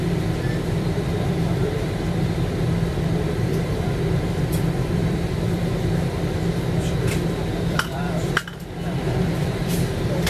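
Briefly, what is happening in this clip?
Tobu bus engine and road noise heard from inside the cabin while driving: a steady low drone.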